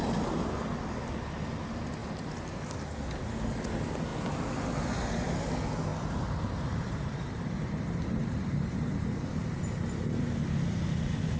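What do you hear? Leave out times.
Road traffic on a city boulevard: a steady low engine rumble with cars passing one after another, each swelling and fading.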